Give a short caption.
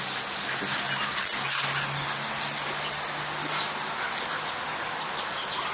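Insects chirring steadily at a high pitch.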